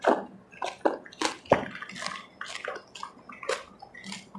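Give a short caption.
Crisp pani puri (gol gappa) shells crunching and being chewed with a wet mouth, in many short sharp crackles.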